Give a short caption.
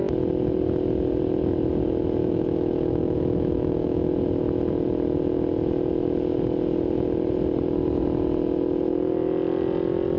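2012 Kawasaki Ninja 250's parallel-twin engine running loud through a nearly straight-piped DanMoto XG-1 exhaust while cruising, heard from on the bike.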